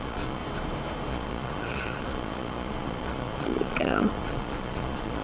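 Black felt-tip marker scratching on sketchbook paper in quick short strokes, about three a second, as areas are filled in. A brief vocal sound breaks in about four seconds in.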